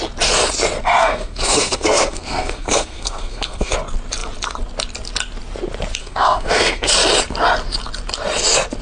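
A person biting and chewing durian pizza with a soft filling, close to the microphone, with many wet mouth clicks and soft crunches of the crust.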